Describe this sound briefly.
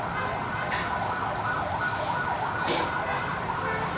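Steady background hum and hiss with faint rising and falling tones, and a few sharp taps.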